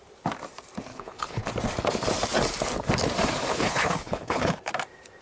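Hands rummaging through a cardboard box of spare motorcycle parts: cardboard and plastic packaging rustling and crackling, with parts knocking together. It starts about half a second in and dies away about four and a half seconds in.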